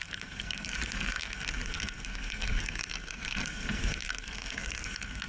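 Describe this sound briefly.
Heavy rain spattering and crackling on a GoPro camera housing on a motorcycle riding through a downpour, with rushing wind and wet-road traffic noise.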